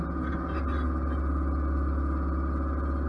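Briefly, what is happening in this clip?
Ariens riding lawn mower running steadily with its cutting deck engaged, mowing grass, heard up close from a microphone mounted on the deck. The engine and blade noise is a constant low hum.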